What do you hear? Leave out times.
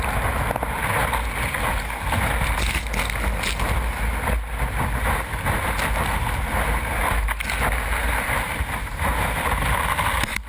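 Breaking surf and whitewater rushing around a surfing kayak, with spray splashing over the bow and wind buffeting the microphone as a low rumble. Loud and continuous throughout.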